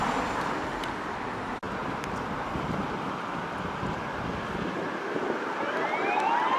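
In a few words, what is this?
police siren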